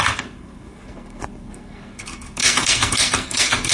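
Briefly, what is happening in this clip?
Densmore No. 4 upstrike typewriter being typed on.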